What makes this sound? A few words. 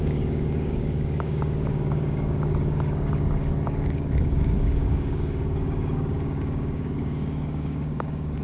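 engine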